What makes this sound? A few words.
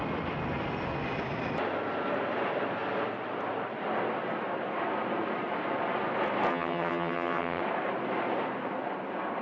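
aircraft engine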